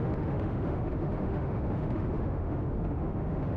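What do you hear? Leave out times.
Space Shuttle Atlantis climbing after liftoff: the steady low rumble of its two solid rocket boosters and three main engines.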